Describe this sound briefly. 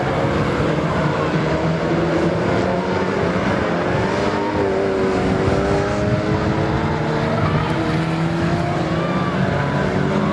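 A pack of Lightning Rods saloon race cars running flat out around a short oval, several engines revving at once. Their pitch rises and falls continuously as the cars accelerate through the bends and pass by.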